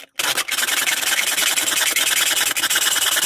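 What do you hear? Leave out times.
A hand file rasping back and forth along the cut edge of a square opening in thin 1 mm aluminium sheet, stroke after stroke, with two short pauses.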